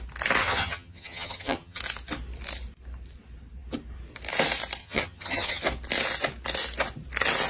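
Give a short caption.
Thick, glossy yellow slime squeezed, stretched and pressed by hand.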